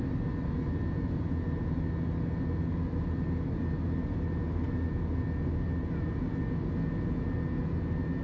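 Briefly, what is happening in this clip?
Steady drone of a jet airliner's cabin in flight, heard from a window seat over the wing: engine and airflow noise, heaviest in the low end, with a few faint steady hums above it.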